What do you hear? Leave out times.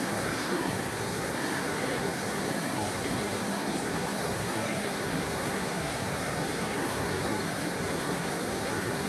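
CNC router spindle running steadily while it routes an aluminum composite (Alupanel) sheet, with the constant rushing noise of suction and a faint steady hum, unchanged throughout.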